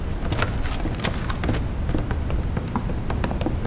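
Footsteps of several people walking on a hard floor, a quick, irregular run of shoe clicks and taps over a low steady rumble.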